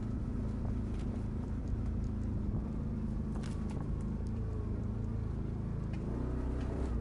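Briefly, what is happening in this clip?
ATV engine running under way on a rough forest track, its pitch rising and falling with the throttle, with occasional knocks and rattles from the bumps.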